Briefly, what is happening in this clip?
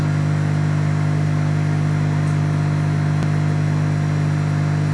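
Aquarium pump humming steadily, a constant low mains-pitched drone with a faint hiss over it.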